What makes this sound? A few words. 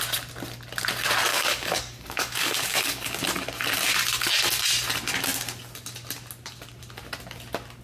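foil wrapper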